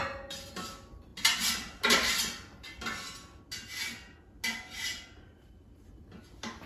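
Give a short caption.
A spatula scraping and knocking against an air fryer basket as cooked artichoke hearts are tipped out onto a plate, in a string of separate scrapes and taps.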